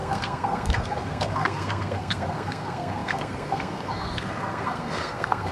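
Eating sounds up close: chewing and lip-smacking with many irregular small clicks as several people eat by hand from plates.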